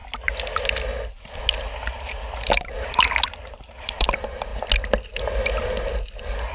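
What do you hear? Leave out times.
Water gurgling and sloshing around a waterproof action-camera housing as it dips in and out of the sea surface, with many sharp clicks and pops of bubbles and water hitting the housing over a low rumble.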